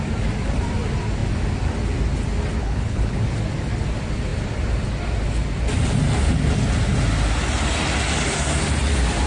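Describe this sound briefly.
Street traffic on wet roads: a steady low rumble of vehicles.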